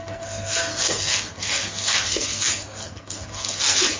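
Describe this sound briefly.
Food being served onto a plate with a utensil.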